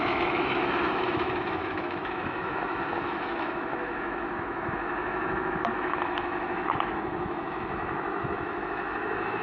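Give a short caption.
SAME Explorer 65 tractor engine running steadily as it mows with a sickle bar mower.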